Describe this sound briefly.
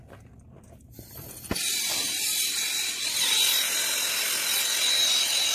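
Brazing torch flame hissing steadily with a faint high whistle while copper joints on a heat pump reversing valve are brazed.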